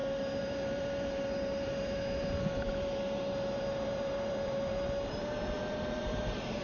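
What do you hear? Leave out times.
Ridgid portable wet/dry shop vacuum, fitted with its narrow detailing-kit hose, switched on and running with a steady high motor whine.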